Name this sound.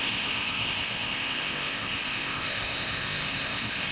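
aircraft engine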